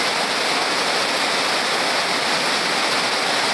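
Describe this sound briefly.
A waterfall's water pouring over rock and churning into white foam close by: a steady, loud rush of water.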